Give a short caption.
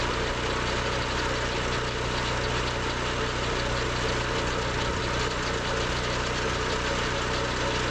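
An engine running steadily at idle, unchanging throughout, with no sawing heard.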